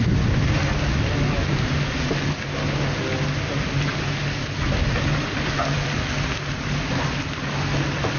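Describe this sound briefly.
Food sizzling steadily as it fries, with a low steady hum underneath and scattered taps and clicks.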